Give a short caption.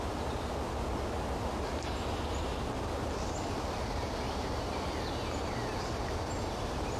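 Woodland ambience.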